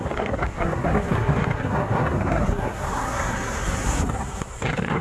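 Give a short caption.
Wind buffeting the microphone through a moving vehicle's open window, over the vehicle's running road noise.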